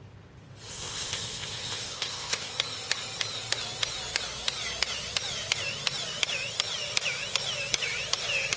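eCutter powered golf-green hole cutter running as it bores a cup hole down into the putting-green turf. Its motor starts about a second in, with a whine that sags in pitch and recovers over and over, and a sharp click about three times a second.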